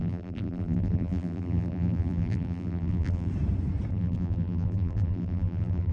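Steady low outdoor rumble, with three faint short high ticks about a half, two, and three seconds in.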